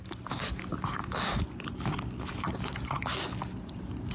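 Pug licking right at the microphone: a string of irregular wet mouth smacks and licks, after a sharp click just after the start.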